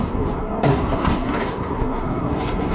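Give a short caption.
Small cardboard box being opened by hand: a few short scrapes and knocks as the flaps are lifted and the contents handled.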